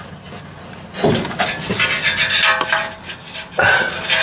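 Metal clinking and scraping as parts are handled and shifted under the truck. It comes in two spells: one starting about a second in and lasting about two seconds, and a shorter one near the end.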